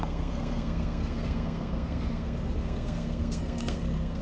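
Steady low mechanical hum with a couple of level tones in it, over which come a few faint short crunches from cats eating dry kibble, two of them close together near the end.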